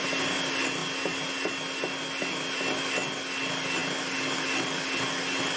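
Electric hand mixer running at a steady speed, its beaters whisking lemon curd mixture in a bowl: a constant motor whine with a few light clicks.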